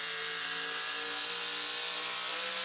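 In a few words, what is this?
truck engine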